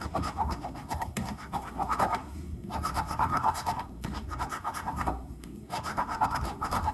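A coin scratching the coating off a paper scratch-off lottery ticket, in runs of quick back-and-forth strokes with short pauses between them.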